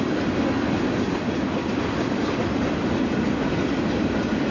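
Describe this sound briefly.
Freight cars of a long train rolling past: a steady rumble with the clickety-clack of wheels over rail joints.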